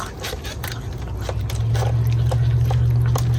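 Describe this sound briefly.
Puppies eating dry kibble from a tray.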